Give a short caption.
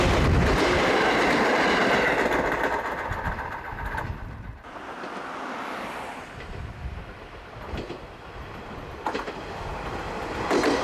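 A Chichibu Railway 6000 series electric train approaches and passes close by.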